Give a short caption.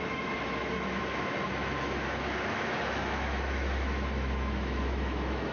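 GWR Class 800 bi-mode train running on its underfloor diesel engines as it moves along the platform and gathers speed.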